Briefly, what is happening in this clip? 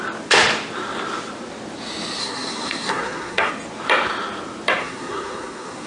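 1868 Wheeler and Wilson sewing machine worked slowly by hand, its rotary hook turning past the needle.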